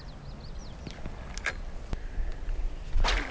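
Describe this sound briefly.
Handling noise from a shirt sleeve rubbing against a chest-mounted action camera.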